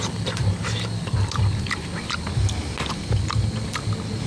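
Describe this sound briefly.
A person chewing grilled abalone close to the microphone, with wet mouth clicks and smacks scattered through.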